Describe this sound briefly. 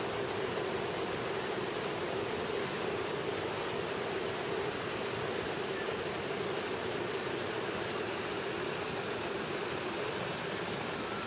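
Aira Beck pouring over a waterfall and rushing through rocky rapids: a loud, steady rush of white water.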